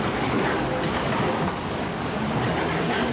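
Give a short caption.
Kobelco SK130 excavator running as its steel crawler tracks clatter through shallow, rushing floodwater. The engine, the track noise and the water blend into one steady, loud wash of sound.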